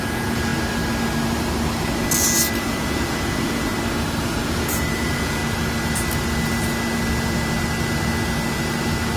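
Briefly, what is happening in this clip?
Steady hum and fan noise of running equipment, with a constant low tone and a fainter high whine.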